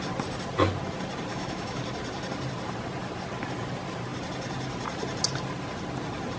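Yellow-orange colored pencil shading on sketch paper: a faint, steady scratchy rubbing, with a light tap about half a second in.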